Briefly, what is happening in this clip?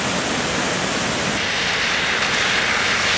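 Floodwater rushing over a dam and spillway: a loud, steady rush of churning white water. The sound changes abruptly several times as shots are cut together.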